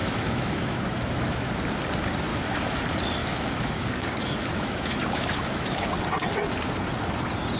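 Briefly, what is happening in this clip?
Outdoor beach ambience: steady wind and light water noise along a calm, shallow shore.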